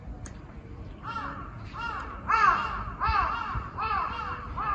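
A bird calling in a quick run of short, arching calls, two or three a second, starting about a second in, over a faint low background rumble.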